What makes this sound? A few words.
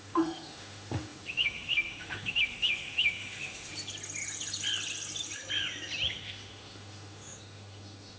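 birds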